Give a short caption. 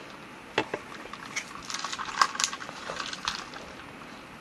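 Close-up eating sounds of a TV dinner lasagna being chewed: soft wet mouth noises with scattered sharp clicks.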